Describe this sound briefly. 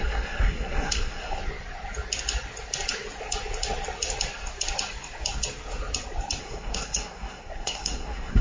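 Computer mouse and keyboard clicking: irregular single clicks and quick runs of clicks.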